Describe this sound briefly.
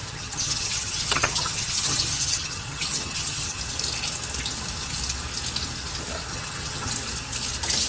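Tap water running steadily into a sink as plastic dental impression trays are rinsed under it, with a few light knocks as they are handled.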